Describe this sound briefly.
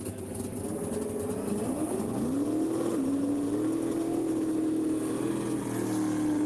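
Twin-turbo Fox-body Ford Mustang drag car's engine idling unevenly.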